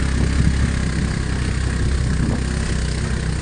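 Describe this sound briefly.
Small two-wheeler engine running steadily while riding over a rough, stony dirt track, with scattered knocks and rattles from the bumps.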